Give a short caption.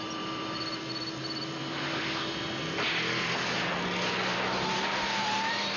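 DeLorean time-machine car accelerating hard under remote control.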